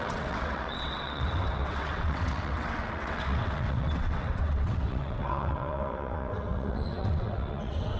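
Indoor volleyball play in an echoing sports hall: the ball being struck and bouncing, short high sneaker squeaks on the court floor, and players' voices calling out around the middle.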